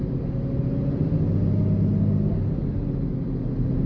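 MAN D0836 LOH02 inline six-cylinder diesel of a Van Hool A330 city bus idling steadily through an open exhaust pipe, a deep, even engine note.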